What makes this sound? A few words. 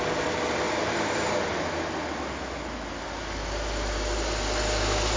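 truck engine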